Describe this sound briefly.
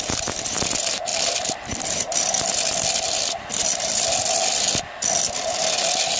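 Wood lathe running with a steady hum while a hand-held chisel cuts into a spinning acacia blank: a continuous hissing scrape with many brief breaks as the tool lifts off the wood.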